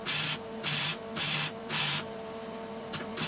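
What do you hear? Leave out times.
Arc welding on a steel bracket held in a vise, done in short stitches: a few faint crackles.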